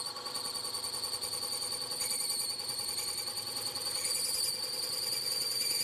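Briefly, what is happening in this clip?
Milling machine spindle running a boring head through a finishing cut in a metal plate, hand-fed down slowly on the fine feed.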